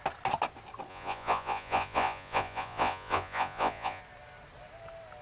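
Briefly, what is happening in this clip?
Plastic engine-oil bottle ticking and popping as oil glugs out of it into the engine's filler.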